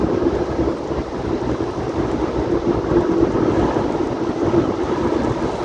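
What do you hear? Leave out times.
Steady road and engine noise inside a moving car's cabin, tyres running on a wet road: a low rumble with a steady hum.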